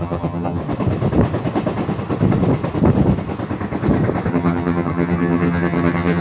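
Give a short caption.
Passenger train coach running at speed, heard from its open doorway: a steady rumble with the wheels clacking irregularly over the track.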